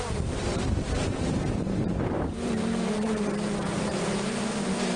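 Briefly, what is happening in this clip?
3DR Solo quadcopter's four electric motors and propellers humming in flight, heard close up from its onboard camera. The pitch wavers, rising and falling as the drone manoeuvres.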